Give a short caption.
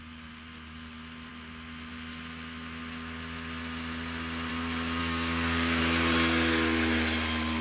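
Steady diesel engine drone of a ROPA Maus 5 sugar beet cleaner-loader working the clamp.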